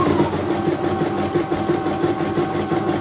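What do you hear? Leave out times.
CNY E900 computerized embroidery machine stitching a design in its hoop: a rapid, steady needle clatter over a motor whine.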